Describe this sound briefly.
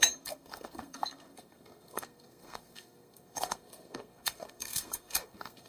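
Close-miked chewing of raw shellfish: a long run of short, crunchy bites and mouth clicks.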